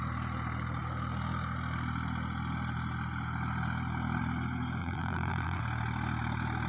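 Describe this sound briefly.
Swaraj 744 FE tractor's three-cylinder diesel engine running steadily under load as it pulls a rotavator through flooded paddy mud. It grows louder through the first two-thirds as it comes closer.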